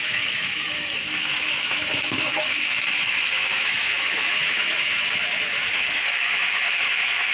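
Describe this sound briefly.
Vegetables sizzling in hot oil in a kadai as they are stirred, with a few short clinks against the pan.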